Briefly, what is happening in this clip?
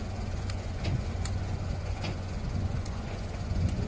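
A heavy diesel engine runs steadily at a low, even drone, with scattered faint clicks and knocks over it.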